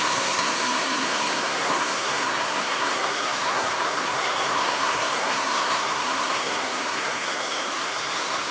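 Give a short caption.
Model railway goods train running round the layout, its motor whining steadily under the running noise of the wagons on the track. It fades as the train moves to the far side.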